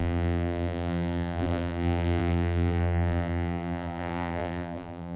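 Motor vehicle engine running with a steady hum over road and traffic noise, fading about four seconds in.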